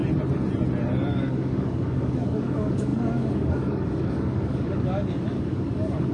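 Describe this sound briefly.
Steady engine and road noise heard inside a moving car's cabin, a constant low hum, with faint voices talking underneath.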